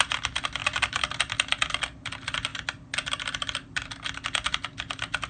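Fast typing on a Magicforce 68-key mechanical keyboard with tactile Gateron Brown switches and ABS keycaps: a quick, continuous clatter of keystrokes, several a second, broken by a few short pauses.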